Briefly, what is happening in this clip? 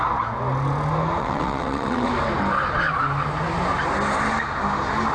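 Car engine revving up and down as the car drifts, with tyres screeching on tarmac.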